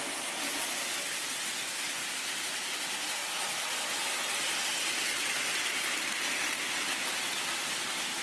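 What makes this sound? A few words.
toy train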